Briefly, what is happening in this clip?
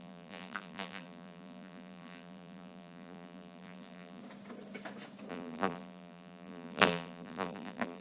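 Light clicks and taps of laptop parts and tools being handled during a repair, scattered throughout.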